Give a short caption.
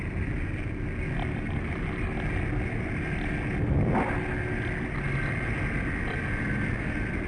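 Underwater soundscape playing from the installation's surround speakers: a steady low rumble with hiss.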